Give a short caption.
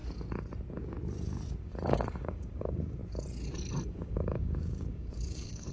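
Himalayan Persian cat purring with a steady low rumble.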